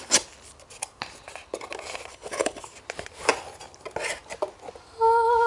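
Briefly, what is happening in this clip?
Mug's cardboard box being opened by hand and the mug pulled out of its packaging: a run of small rustles, scrapes and clicks.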